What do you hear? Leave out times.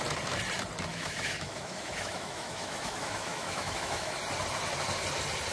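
Lionel O gauge freight train running on three-rail tubular track, its wheels clicking and rattling over the rails.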